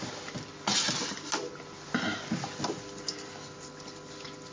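Several light clicks and knocks of airbrush gear being handled on a worktable, bunched in the first three seconds, with a few brief hisses, over a faint steady hum.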